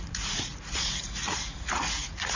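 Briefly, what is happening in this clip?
Stiff, wet cement mortar made with fine marble grit being stirred by hand in a plastic bucket: irregular wet, gritty scraping and squelching strokes.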